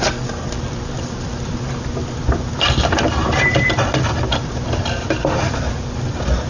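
Hard plastic model-kit parts clicking and scraping together as a deck floor piece is fitted into a boat hull, a cluster of small clicks in the middle with a short squeak, over a low steady hum.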